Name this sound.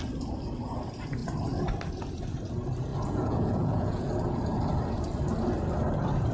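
rain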